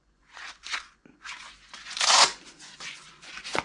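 Handling noise as a Gerber multi-tool is taken out of its belt pouch: a run of rustling and scuffing sounds, the loudest a short harsh scrape about two seconds in, with a small click near the end.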